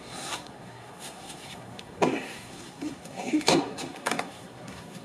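A handful of sharp metal clinks and knocks, the loudest about two and three and a half seconds in, as a brake disc and its carrier hub are handled and slid onto a steel go-kart rear axle.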